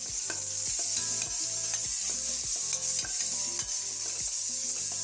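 Onions and chopped tomato sizzling steadily in ghee in a stainless steel pressure cooker, stirred with a wooden spatula that scrapes and taps against the pot many times.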